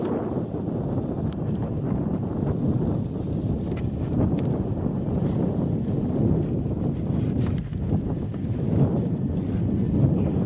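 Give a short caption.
Wind buffeting the microphone: a steady, uneven rumbling rush, with a few faint knocks.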